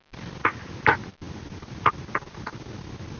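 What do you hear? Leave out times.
Stylus tip clicking and tapping on a tablet's glass screen during handwriting: scattered, irregular sharp little clicks over faint room hiss.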